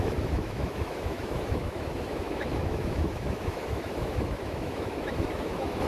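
Steady rush of surf breaking and washing up a sandy beach, mixed with wind buffeting the microphone.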